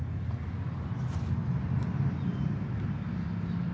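A man biting into and chewing a breakfast burrito, with a couple of faint wet clicks about a second and two seconds in, over a steady low engine hum from nearby vehicles.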